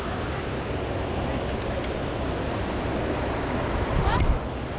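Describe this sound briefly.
Steady wind noise on an action camera's microphone.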